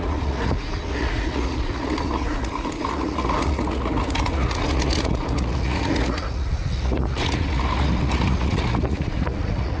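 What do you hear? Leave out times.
Mountain bike riding fast down a dirt trail: tyres rolling over dirt, with frequent clicks and rattles from the chain and frame over bumps, and wind rumbling on the camera microphone.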